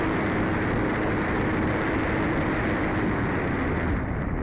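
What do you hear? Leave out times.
Onboard sound of a small electric RC biplane's motor and propeller in flight, with heavy wind rush over the camera; the motor hum drifts slowly lower in pitch.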